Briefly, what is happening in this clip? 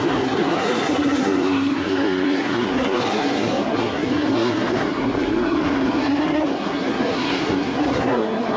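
Several racing stock car engines revving hard as the cars lap a bend.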